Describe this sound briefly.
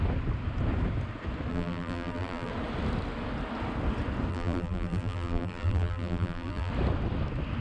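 Wind buffeting the microphone of a mountain bike rider's camera while riding at speed: a steady rushing rumble.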